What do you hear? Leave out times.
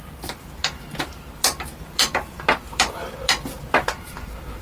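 Irregular sharp clicks and taps, about fifteen of them, from hands and tools working at a Yamaha XJR1300's inlet rubbers and their clamps.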